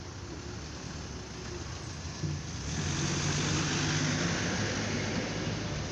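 An SUV drives past close by. Its tyre and engine noise swells about two and a half seconds in, is loudest near the middle, then fades.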